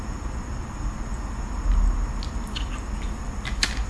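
Swallowing as soda is drunk from a plastic bottle, then a few short crackles and clicks as the plastic bottle is handled near the end, over a steady low room hum.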